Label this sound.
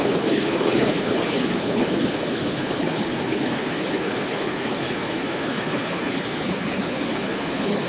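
room tone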